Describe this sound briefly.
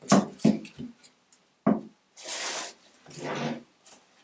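Hands moving wooden frame strips and cardboard about on a plywood workbench: brief rubbing and scraping sounds.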